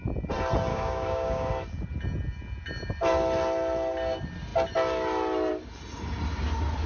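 Nathan K5LA five-chime air horn on a Union Pacific SD70ACE-T4 diesel locomotive sounding a series of blasts, a long one, then a longer one, then a short and a long, as the train passes close by. The low rumble of the locomotive's engine and the train's wheels on the rails runs underneath, and it is left alone near the end once the horn stops.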